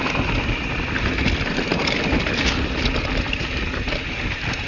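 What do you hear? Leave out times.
Mountain bike riding fast down a dirt singletrack: a steady rumble of tyres on the trail and wind buffeting the microphone, with frequent rattles and knocks from the bike over roots and bumps.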